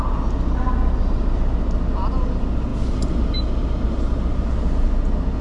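Ford F-150 Raptor pickup idling at a standstill, a steady low engine rumble heard from inside the cab, with faint voices in the background.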